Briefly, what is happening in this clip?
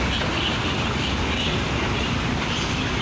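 A chorus of many caged birds chirping and calling at once, short overlapping calls throughout.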